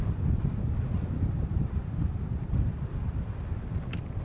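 Wind buffeting the microphone of a camera on a moving vehicle's bonnet: a loud, uneven low rumble. A brief click comes near the end.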